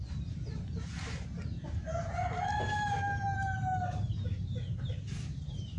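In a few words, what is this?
animal call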